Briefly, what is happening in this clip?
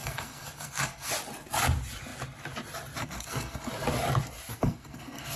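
Cardboard shipping box being opened by hand: steady rubbing and scraping of cardboard, broken by several sharp snaps and knocks.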